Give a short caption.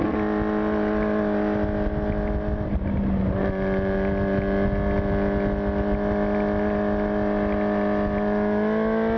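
Motorcycle engine heard from on the bike while riding, its pitch rising and falling with the throttle and breaking off briefly several times. Low wind rush on the microphone underneath.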